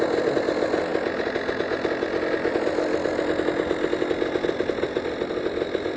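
Dirt bike engine idling steadily, with a rapid, even pulse.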